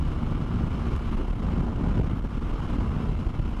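Kawasaki Ninja 250R's parallel-twin engine running steadily at cruising speed, heard under wind rushing over the helmet camera's microphone.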